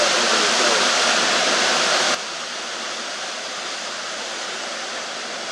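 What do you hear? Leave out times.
Fall Creek Falls, a tall waterfall, giving a loud, steady rush of water plunging into its pool.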